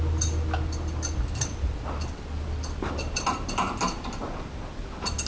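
Light metallic clicks and taps from hands working at the spindle nut and cotter pin of a front disc-brake hub, coming in small scattered clusters. A low steady hum fades out about one and a half seconds in.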